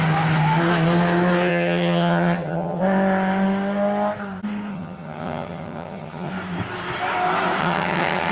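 Rally car engines at hard throttle, pitch climbing and dropping back as they change up through the gears. There is a sudden break about halfway, and the engine sound dips for a few seconds before building again.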